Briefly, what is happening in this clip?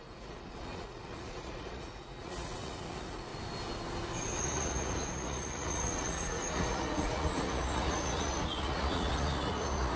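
Amtrak electric-locomotive train with Amfleet coaches passing through the station at speed: a loud, steady rumble of wheels on rail with sharp clicks over the rail joints early on.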